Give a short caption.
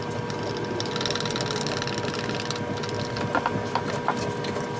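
Wooden stir stick scraping around the inside of a plastic cup as two-part epoxy resin is mixed: a soft, uneven scraping with a few light clicks of the stick against the cup.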